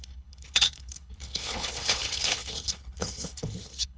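Jewelry clinking and rattling as pieces are picked up and set down, with a sharp clink a little under a second in, rustling in the middle, and a few more clicks near the end.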